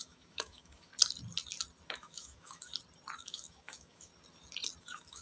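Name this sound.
chewing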